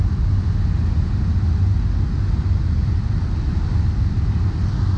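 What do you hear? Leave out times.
Ferry under way, heard from its stern deck: a steady low rumble with a rushing hiss from the churning propeller wake.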